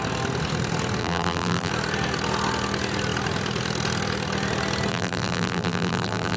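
Antique Farmall tractor's engine running steadily at an even, low pace as the tractor creeps forward, hitched to the pulling sled.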